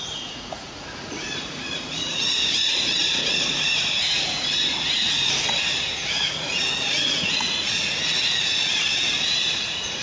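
A dense chorus of high, rapidly repeated chirps from outdoor wildlife, which swells about one and a half seconds in and carries on steadily.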